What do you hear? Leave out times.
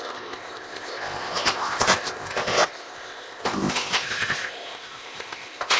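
Skateboard wheels rolling on pavement, fading in and building.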